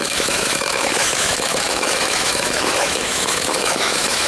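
Ice skate blades scraping along outdoor canal ice, with a dense run of small clicks and crackles from the blades.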